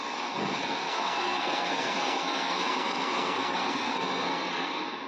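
Ground fountain firework (flower pot) spraying a tall column of sparks with a loud, steady hissing rush that begins to tail off near the end.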